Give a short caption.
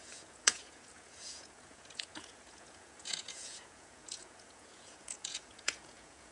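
Close-up mouth sounds of someone eating: chewing and biting with crunches, broken by scattered sharp clicks.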